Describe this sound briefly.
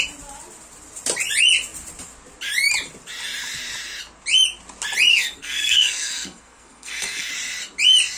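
Young cockatiel giving quick runs of short, rising chirping calls, the repeated food-begging calls of a hand-fed chick at feeding time.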